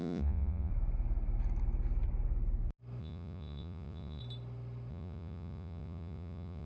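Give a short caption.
Kubota KX040-4 mini excavator's diesel engine running, heard as a series of short spliced clips; the steady engine note changes in pitch and loudness at each abrupt cut.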